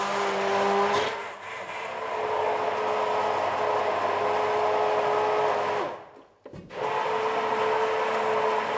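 Electric immersion blender running in barbecue sauce in a stainless steel bowl, pureeing it, with a steady motor whine. It stops briefly about six seconds in, then starts again.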